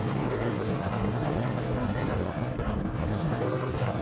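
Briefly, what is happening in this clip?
Helicopter flying nearby: a loud, steady rushing rumble, with heavy wind buffeting the microphone.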